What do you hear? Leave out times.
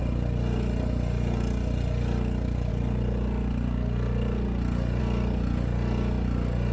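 Scroll saw with a 360-degree blade running steadily while cutting a wooden duck-call piece held in a jig. It is a constant, loud machine hum and buzz that starts abruptly.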